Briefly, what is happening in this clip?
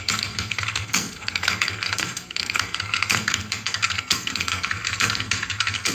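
Fast touch-typing on a ProDot computer keyboard.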